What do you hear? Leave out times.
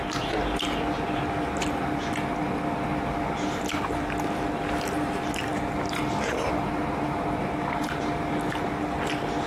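Close-up mouth sounds of a person eating rice and dal by hand.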